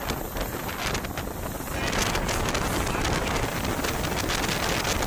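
Loud wind rushing over the microphone from a moving train, with the train's running rumble underneath; it cuts off suddenly near the end.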